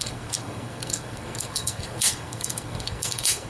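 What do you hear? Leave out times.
Small hard Beyblade parts clicking and clacking against one another as they are handled and lined up.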